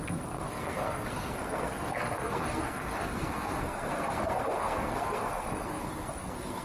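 Wind rushing over the microphone with sea water washing against a rocky shore, swelling briefly near the middle, and a few faint clicks.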